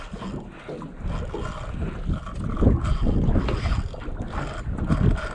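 Wind buffeting the microphone aboard a small boat on open water, an uneven rushing noise heaviest in the low range.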